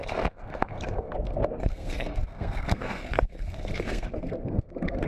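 Loud churning, splashing water as a boat goes over, broken by many sharp knocks and thuds close to the microphone.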